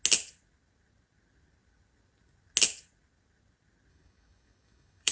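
Balisong trainer (Squid Industries Krake Raken) clacking as its handles snap together, a quick double click repeated three times at an even pace, about two and a half seconds apart, once per pass of the looped trick.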